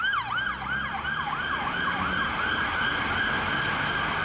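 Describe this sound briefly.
Unmarked police car sirens.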